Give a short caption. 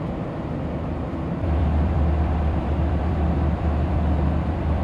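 Cabin noise inside a Boeing 737-800: the engines and air systems give a steady low rumble and hum.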